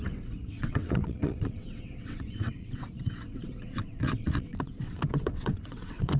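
A series of irregular knocks and thumps, with the loudest about a second in and again near the end, over a low steady rumble.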